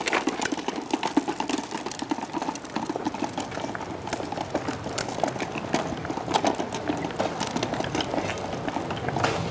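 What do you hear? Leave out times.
Hard plastic wheels of a child's tricycle rolling over brick block paving: a steady rattling clatter of many small clicks.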